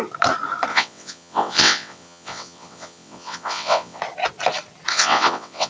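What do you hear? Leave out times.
A cardboard trading-card box being opened by hand and its wrapped packs handled: faint scattered taps and scrapes.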